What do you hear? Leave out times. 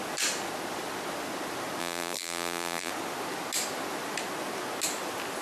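Daiwa Crosscast 5500 spinning reel clicking as its bail and handle are worked by hand: seven short, sharp clicks at uneven intervals over a steady low hiss.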